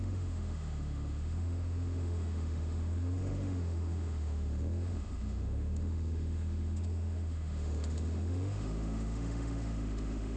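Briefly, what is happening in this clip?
Polaris RZR side-by-side's engine heard from inside its cab, revving up and down over and over as the throttle is worked.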